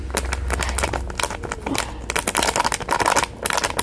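Thin plastic sachet of slime powder crinkling as it is squeezed and shaken out over the mouth of a jar: quick runs of sharp crackles, thickest in the second half.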